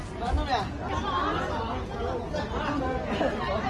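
Chatter of passers-by: several people talking.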